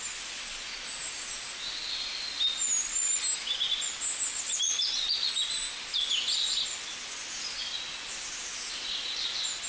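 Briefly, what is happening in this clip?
Small birds chirping in many quick, high, repeated calls, faint against a light background hiss.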